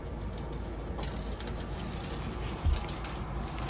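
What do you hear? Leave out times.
Indoor background noise.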